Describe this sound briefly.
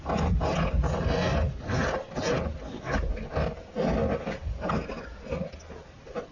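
Hand screwdriver turning small Phillips screws into a laptop's frame.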